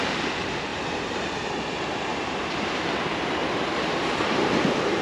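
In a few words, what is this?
ocean surf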